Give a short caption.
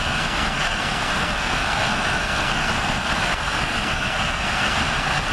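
Helicopter in flight heard from on board: a loud, steady, unbroken engine and rotor noise.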